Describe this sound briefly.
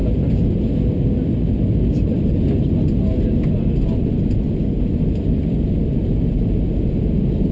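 Cabin noise of an Airbus A321 landing: steady engine and airflow noise over the runway.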